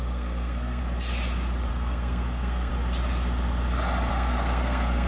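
Diesel engine of a stuck semi truck running with a steady low drone, with two short air-brake hisses about a second and three seconds in. A rushing noise builds in over the last second or so.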